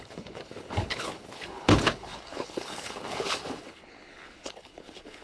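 Outdoor gear being handled in a car: rustling of backpack fabric and straps with several knocks, and one loud heavy thump about one and a half seconds in.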